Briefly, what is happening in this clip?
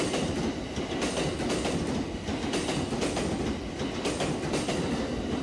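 JR West 683 series electric limited express train, twelve cars, pulling into the station: a steady rolling rumble.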